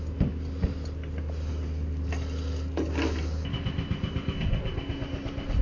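A vehicle engine running with a steady low hum, with a few sharp clicks and knocks around an open pickup tailgate. A little over halfway in, the hum gives way to a rougher, uneven rumble with a thin high tone over it, growing louder toward the end.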